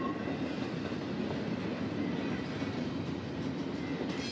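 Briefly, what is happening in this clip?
Freight train cars rolling past with a steady rumble of wheels on rail, broken several times by short bouts of high-pitched wheel squeal.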